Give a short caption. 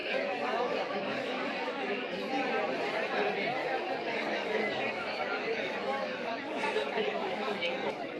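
Chatter of many people talking at once in a crowded, large indoor hall, with no single voice standing out and no sudden sounds.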